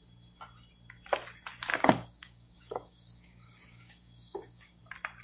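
A scatter of light clicks and knocks from hands plugging a phone's cable into a USB charger, the loudest a quick cluster about two seconds in.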